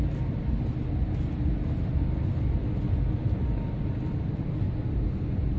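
Steady low outdoor city rumble, with a faint steady hum running through it.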